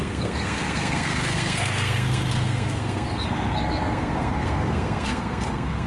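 Road traffic: a motor vehicle's engine running, swelling for a moment about one and a half seconds in as it passes. There is a single sharp knock near the end.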